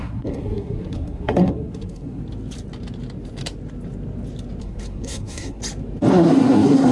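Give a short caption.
Handling sounds from fitting a molding to a pickup's tailgate: scattered clicks and light scrapes.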